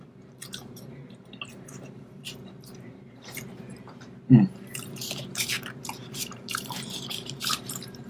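A person chewing a mouthful of breaded chicken fillet: a run of small irregular clicks, denser in the second half.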